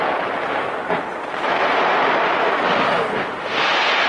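Fireworks display going off continuously: a dense, steady crackle and rumble of many bursts, with a sharper bang about a second in.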